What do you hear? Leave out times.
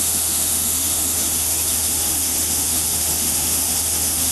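Preet 849 combine harvester running steadily while its unloading auger pours tur grain onto a tarp: a constant engine hum under the continuous hiss of falling grain.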